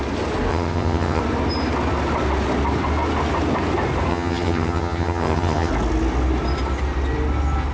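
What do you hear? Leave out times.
Heavy earthmoving machinery at work: diesel engines running steadily under a continual clatter of metal clanks and knocks.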